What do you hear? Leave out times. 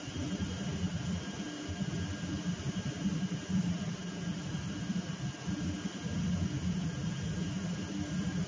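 Steady, loud drone of a ship's running machinery, with a faint steady high whine above it.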